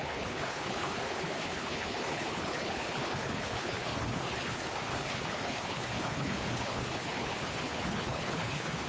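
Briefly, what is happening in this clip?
Heavy rain falling steadily on a building rooftop: a constant, even hiss of drops.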